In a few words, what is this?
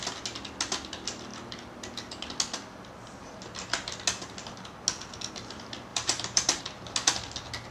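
clicking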